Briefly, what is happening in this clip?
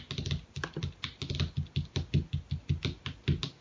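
Clicking on a 2011 MacBook Pro's keyboard and trackpad.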